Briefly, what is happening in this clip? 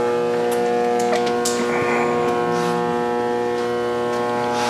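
Hengli HSA1505 belt furnace running: a steady electrical hum at several pitches from its cooling blowers and ultrasonic belt cleaner, with scattered faint clicks.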